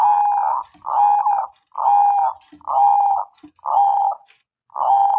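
Zebra dove (Bangkok-type perkutut) cooing: six rolling coos in a steady series, each about half a second long and about a second apart, some led by a short low note.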